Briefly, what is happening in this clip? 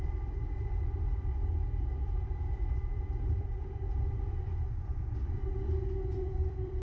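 Uijeongbu light rail train, a rubber-tyred Siemens VAL 208, running.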